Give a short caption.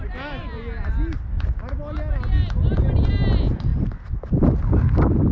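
Wind rumbling on an action camera's microphone on an open cricket field, with scattered sharp knocks.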